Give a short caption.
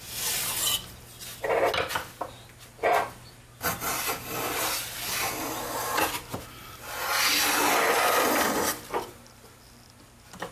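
Hand plane shaving along the edge of a walnut board.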